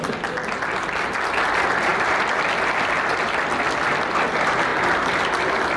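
Audience applauding: dense clapping that swells about half a second in, holds steady and dies away at the end.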